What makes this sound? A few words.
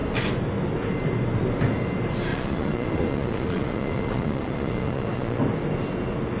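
room tone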